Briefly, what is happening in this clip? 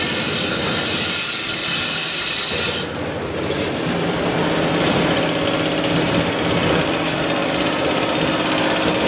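Wire-processing machines running on a factory floor.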